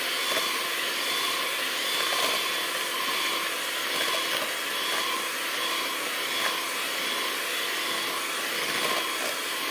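Electric hand mixer running steadily at speed, its beaters whisking eggs and sugar in a plastic bowl.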